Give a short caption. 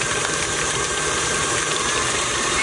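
KitchenAid stand mixer running steadily, its beater creaming thick cheesecake batter of cream cheese and sugar in a stainless steel bowl.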